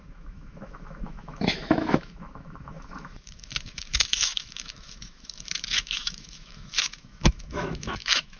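Irregular crinkling and crackling with scattered sharp clicks and taps, the sounds of handling food and utensils while cooking.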